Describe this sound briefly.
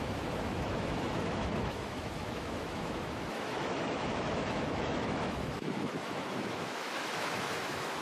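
Steady rush of water with wind blowing across the microphone.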